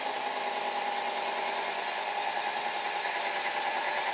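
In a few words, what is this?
core drill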